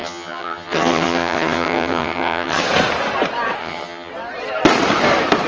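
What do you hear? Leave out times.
Aerial fireworks going off in a rapid, near-continuous string of sharp bangs and crackles, with a couple of brief lulls late on.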